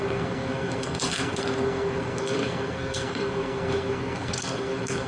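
People biting and chewing a crunchy Paqui spicy tortilla chip: irregular sharp crunches, the loudest about half a second in.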